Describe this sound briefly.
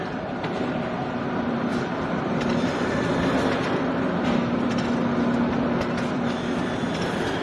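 Brass hinge-forming machine running, a steady mechanical hum with irregular sharp clacks of metal as brass hinge leaves are fed through it.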